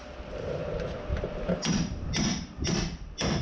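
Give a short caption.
A tie rod end separator being worked on the truck's outer tie rod end with a long-handled tool.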